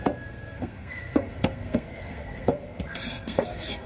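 A large knife chopping emperor fish into chunks on a wooden block, the blade striking through flesh and bone into the wood about six times at uneven intervals.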